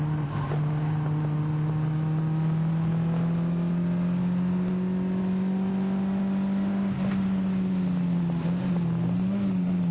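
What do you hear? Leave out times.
Fiat Punto Mk1's 1.2 16v four-cylinder petrol engine running hard under load, heard from inside the cabin with road and wind noise. Its pitch climbs slowly, wavers a few times.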